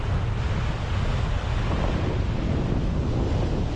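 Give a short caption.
Steady wind buffeting the microphone, over the wash of sea water around the bow of a sailing ship under way.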